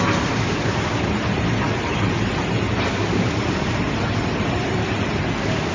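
French-fry processing line running: a steady, even machine noise from the potato conveyors and the strip-cutting machine.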